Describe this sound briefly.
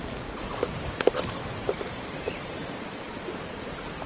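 Broth at a rolling boil in a metal pot over a wood fire, a steady bubbling hiss, while a metal spoon stirs it and taps the pot.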